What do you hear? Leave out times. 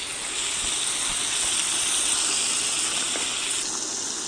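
Mangrove snapper fillets frying in butter and bacon grease in a stainless steel skillet.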